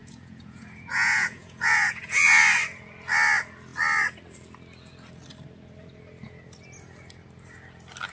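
Crow cawing five times in quick succession, each caw short and rasping. A single sharp click comes just before, near the start.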